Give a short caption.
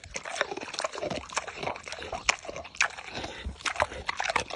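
A sow chewing melon held to her mouth: wet, irregular chomping and crunching, with a few louder bites along the way.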